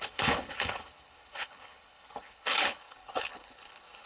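Sharp knocks from work on bamboo: two strikes close together near the start and a longer knock just under three seconds in, with quiet between.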